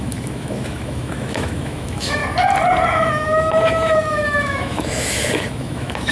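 A rooster crows once, a single long call of about two and a half seconds, beginning about two and a half seconds in and sagging slightly in pitch toward its end. A metal spoon clicks a few times against a plastic plate.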